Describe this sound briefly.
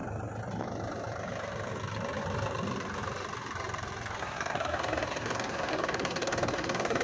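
Mahindra 265 DI tractor's three-cylinder diesel engine running steadily.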